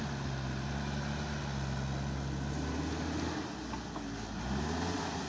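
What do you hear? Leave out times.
JCB backhoe loader's diesel engine working under load as the front bucket pushes and lifts dirt; the engine speed rises and falls several times.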